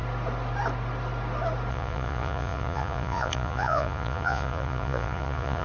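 Young puppies whimpering and yipping in short high squeaks, a few scattered early and several in quick succession about three and a half to four and a half seconds in, over a steady low hum.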